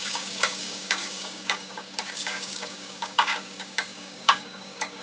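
A utensil scraping and clicking irregularly against a frying pan as tomato wedges and shallots are stirred in freshly added water, with a light sizzle from the pan and a faint steady hum underneath.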